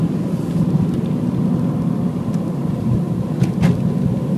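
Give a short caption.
Car driving at steady speed: continuous road and engine rumble.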